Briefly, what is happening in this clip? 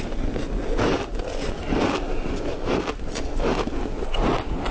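Matcha-dusted ice being bitten and chewed close to the microphone: a dense, unbroken run of sharp, rapid crunches.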